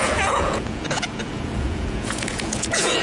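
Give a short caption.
Short high whimpering cries, a few of them.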